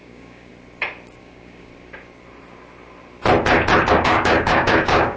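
One sharp knock about half a second in, then a fast run of about a dozen loud knocks on a hard surface, some six a second, lasting about two seconds.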